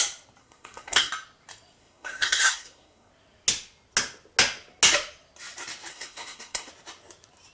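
Metal spoon levering at the lid of a Milo tin: a series of sharp metallic clicks and clinks against the tin's rim. About three-quarters of the way through they give way to a crinkling rustle as the spoon works into the foil seal under the lid.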